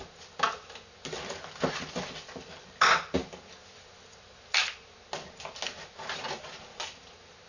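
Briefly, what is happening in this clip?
Empty lotion jars being taken out of a cardboard box and set down on a tabletop one after another: irregular light clacks and knocks.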